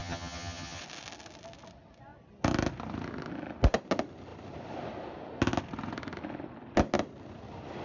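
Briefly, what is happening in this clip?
Fireworks display.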